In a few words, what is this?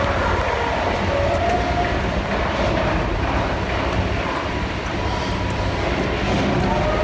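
pouring water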